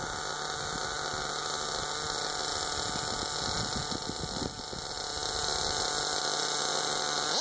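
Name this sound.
nitro RC engine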